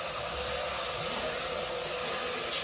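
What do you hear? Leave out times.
A few knocks and clicks of handling.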